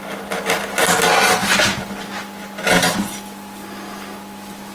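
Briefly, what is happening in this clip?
A hand chisel paring the wall of a mortise in a softwood board: four scraping cuts.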